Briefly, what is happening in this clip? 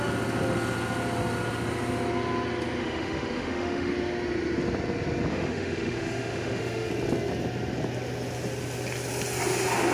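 Heavy diesel engine of a Liebherr HS 853 dragline excavator running steadily.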